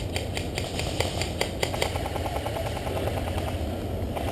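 Airsoft guns firing some way off: a quick, even run of sharp clicks, about six a second, strongest for the first two seconds, then fainter.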